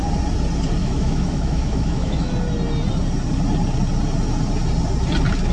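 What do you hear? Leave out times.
A log truck's Detroit diesel engine running on the road, heard from inside the cab.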